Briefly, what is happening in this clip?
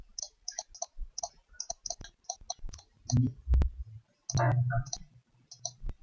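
Computer keyboard typing: irregular runs of short keystroke clicks with brief pauses between words.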